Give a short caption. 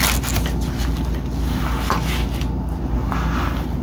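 Stainless steel bolo machete blade sliding into its nylon sheath. The blade scrapes and the fabric rustles as gloved hands handle the sheath.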